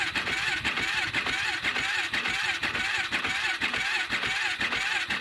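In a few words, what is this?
ATV starter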